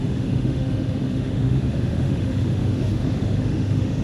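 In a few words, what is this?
vehicle engine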